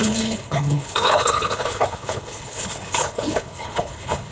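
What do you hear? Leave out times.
Plastic-gloved hands rubbing and patting a dry coating onto a whole steamed chicken on a foil-lined wire rack: faint soft rustles and light pats.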